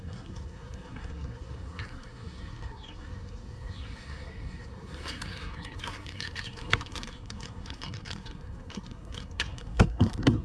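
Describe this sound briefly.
Small clicks and knocks of a spinning rod and reel being handled in a kayak.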